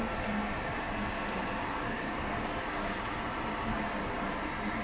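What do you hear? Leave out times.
Handheld electric heat gun blowing steadily while warming vinyl wrap film on a car's body panels.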